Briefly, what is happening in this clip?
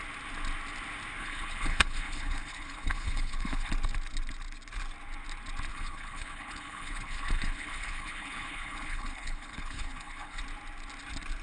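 Downhill mountain bike running fast over a dirt trail: a steady rush of wind and tyre noise, with the bike rattling and sharp knocks now and then from bumps in the ground.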